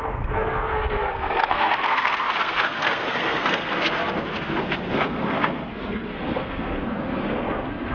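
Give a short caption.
Eurofighter Typhoon jet's twin turbofan engines roaring as it flies past.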